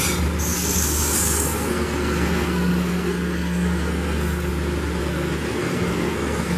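Diesel-hauled passenger train passing close by at low speed: a steady, loud diesel drone from the train with rolling noise underneath, and a brief high hiss of air about half a second in.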